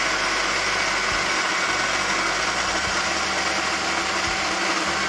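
Electric mixer grinder (mixie) running at steady speed, grinding in its stainless steel jar with the lid held down by hand. It starts abruptly and holds at an even, loud level.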